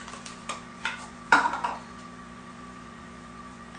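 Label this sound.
plastic tub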